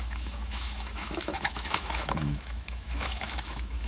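Cardboard boxes and plastic packaging being handled: irregular rustling and crackling with small taps and clicks as the disc boxes are picked up and moved.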